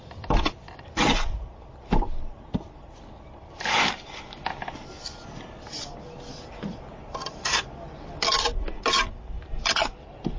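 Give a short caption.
Short, irregular scraping strokes of a steel jointing tool run along fresh mortar joints in brickwork, with a few low knocks.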